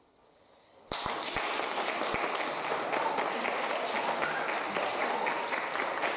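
A brief hush, then audience applause breaks out suddenly about half a second in and continues steadily.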